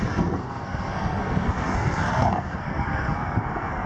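Wind buffeting the microphone over a low, steady outdoor rumble.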